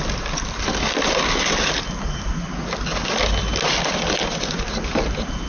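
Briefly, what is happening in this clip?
Hands rummaging in a plastic jar of live crickets and handling fishing tackle: rustling, clicking and light plastic knocks in three short bouts. A steady high-pitched insect buzz runs underneath.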